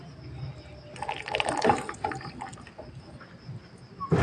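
Water draining and dripping from a perforated metal skimmer full of boiled chilies back into a saucepan of cooking water, with a louder splashing burst near the end.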